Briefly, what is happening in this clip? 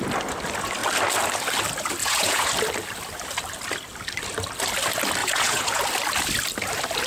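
Water rushing and splashing along the hull of a sailing kayak-trimaran as it moves through choppy sea, with several louder surges as waves slap against it.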